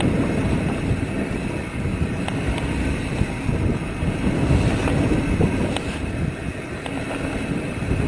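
Wind buffeting the microphone of a camera on a mountain bike riding down a dirt singletrack, over the rumble of the tyres on the dirt, with a few faint clicks and rattles from the bike.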